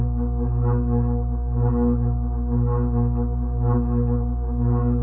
South River City, Austin, TX, USA - Jardine's Ceiling Fan
Recorded with a pair of JrF c-series contact mics and a Marantz PMD661